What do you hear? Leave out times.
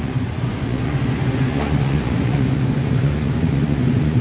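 The engine of an open-backed passenger vehicle running in city traffic, heard from the open rear along with surrounding motorcycles and cars.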